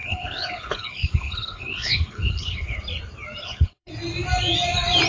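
Several birds chirping and calling, many short rising and falling chirps overlapping, with scattered low bumps underneath. The sound cuts out completely for a moment about three and a half seconds in.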